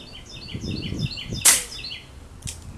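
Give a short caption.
Crosman .177 pump-up pellet gun firing.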